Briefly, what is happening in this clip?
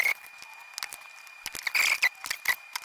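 Light, irregular clicks and short scrapes of a soldering iron tip and a hand solder sucker's nozzle working at solder joints on a circuit board, while desoldering a rotary switch.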